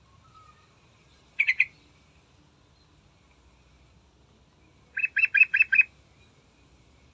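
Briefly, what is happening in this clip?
Yellow-vented bulbul calling in short, loud note groups: a brief burst of two or three notes.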